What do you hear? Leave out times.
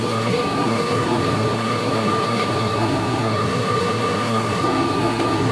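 1981 Kirby Heritage 1 upright vacuum cleaner running steadily with a high motor whine.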